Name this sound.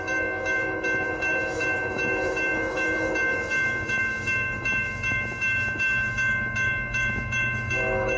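crossing bell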